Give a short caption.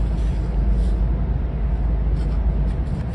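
Small hard plastic toy sweets handled and tapped together, giving scattered sharp clicks.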